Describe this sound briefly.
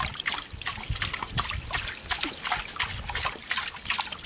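A hand splashing and scooping through shallow muddy water in a small hole.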